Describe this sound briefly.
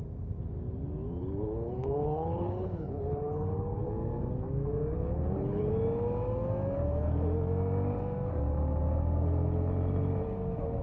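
Yamaha XSR125's single-cylinder engine pulling up through the gears.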